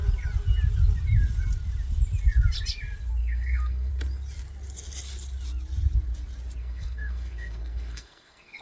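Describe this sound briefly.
Small birds chirping and singing in short phrases over a low, uneven rumble of wind on the microphone.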